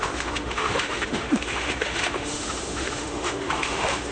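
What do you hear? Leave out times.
Hands scooping and churning through shallow muddy water: a run of small, irregular splashes and squelches, over a steady low hum.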